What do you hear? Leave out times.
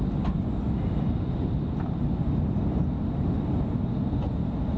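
Cabin noise inside an N700 series Shinkansen running at high speed: a steady low rumble of wheels on rail and air rushing past the body.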